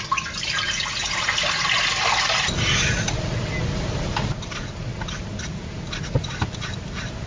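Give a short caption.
Chef's knife cutting zucchini and red bell pepper on a bamboo cutting board.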